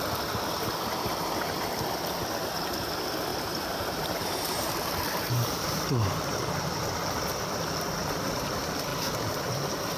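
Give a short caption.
Small mountain stream flowing steadily.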